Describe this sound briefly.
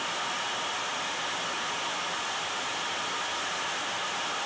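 Steady rushing noise inside an F-14 Tomcat's cockpit in flight: jet engine and airflow noise heard through the canopy, even and unchanging.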